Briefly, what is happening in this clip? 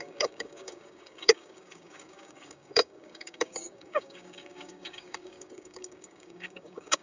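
Cutlery clinking and scraping against a bowl while meatball soup is mixed with rice and eaten. The clicks come singly and scattered.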